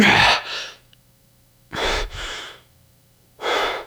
Sound effects > Human sounds and actions
Henchman #2 Fight Vocalizations
combat, enemy, fighting, gasp, goon, Henchman, punch, thug